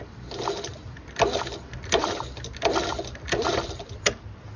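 Honda C70's single-cylinder engine being kicked over on the kick-starter, five strokes a little under a second apart, without firing: the ignition is giving no spark. A sharp click near the end.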